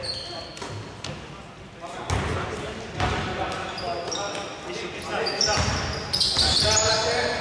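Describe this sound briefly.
A basketball dribbled and bouncing on a hardwood court, with sneakers squeaking and players calling out, all echoing in a large, nearly empty arena.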